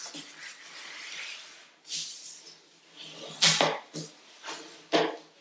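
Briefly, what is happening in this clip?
A sheet of paper being handled on a tabletop: irregular swishes and rustles.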